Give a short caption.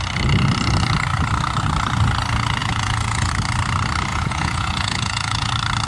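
Diesel locomotive of an approaching passenger train running steadily, a continuous engine drone.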